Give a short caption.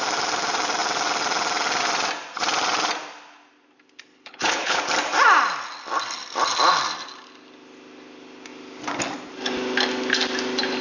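Pneumatic air hammer rattling in long runs as it drives the wheel hub's spindle into a new front wheel bearing.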